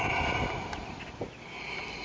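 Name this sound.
grunt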